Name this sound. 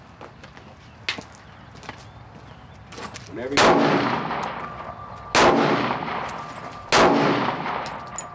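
pistol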